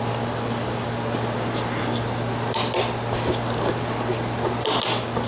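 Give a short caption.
Clamps being handled and set on a glued-up wooden panel: scattered clicks and knocks of clamp parts against wood.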